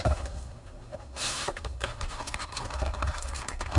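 Cardboard trading-card hobby box being handled and opened: small clicks and taps of fingers on the cardboard, a brief rustle about one and a half seconds in, and the lid flap being lifted near the end.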